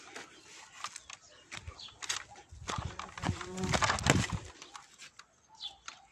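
Footsteps crunching and scuffing on dry dirt and fallen leaves, with handheld rustle, growing into a louder burst of scuffling and rustling about two and a half to four seconds in.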